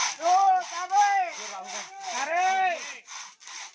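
A hand saw cutting through a coconut palm trunk in quick, even back-and-forth strokes. Several strokes carry a whining tone that rises and falls.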